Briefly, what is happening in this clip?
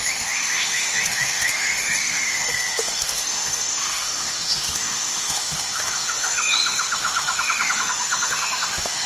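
Outdoor nature ambience: birds chirping.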